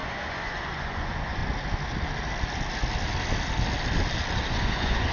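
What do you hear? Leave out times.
Street traffic heard from a moving bicycle: cars and motor scooters running close by, with wind rumbling on the camera's microphone.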